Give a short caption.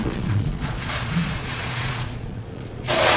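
Beads being scooped and poured into another container: faint hissing rattles in short runs.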